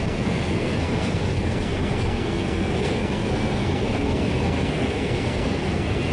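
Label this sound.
freight train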